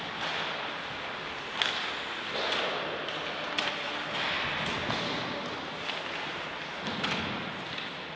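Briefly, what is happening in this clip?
Sounds of play in a team match: scattered thuds and sharp knocks over a steady background din.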